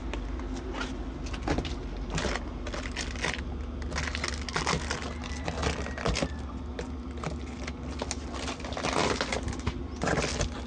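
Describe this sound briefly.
Cardboard parcel being opened by hand.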